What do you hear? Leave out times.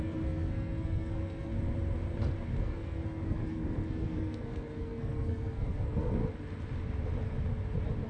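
Riding noise of a small electric personal vehicle: wind buffeting the microphone and tyre rumble, with a steady electric motor whine that drifts slightly up and down in pitch as speed changes.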